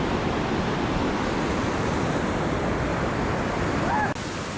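Fast mountain stream rushing over boulders: a steady, dense rush of water that drops a little in level about four seconds in.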